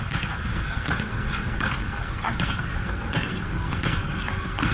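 Footsteps of a person walking across a dry winter lawn: a short sharp step about every three-quarters of a second, over a low steady background hum.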